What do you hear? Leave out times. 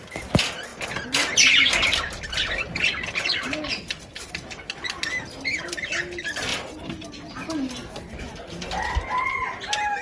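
Budgerigars chirping and chattering at a seed dish, with many small clicks and short wing flutters among them. A low, repeated cooing runs underneath.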